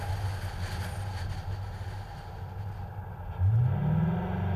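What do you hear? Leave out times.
Ford Mustang's engine running on the move, its note stepping up and down with the throttle, heard through wind rushing over the hood-mounted camera in its protective case.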